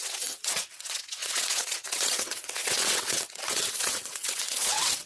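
Clear plastic packaging sleeve crinkling and rustling as it is pulled open and a fabric make-up bag is slid out of it, for about five seconds, loudest in the middle and dying away near the end.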